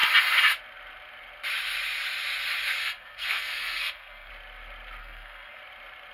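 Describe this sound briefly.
Three blasts of compressed air from an air blow gun.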